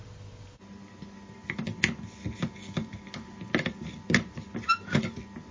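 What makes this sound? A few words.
dishes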